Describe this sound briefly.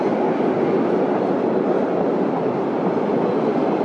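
Freight train of loaded double-deck car-transporter wagons hauled by an electric locomotive passing close by at speed.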